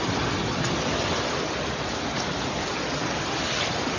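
Steady rush of water pouring over a low concrete spillway and churning in the pool below.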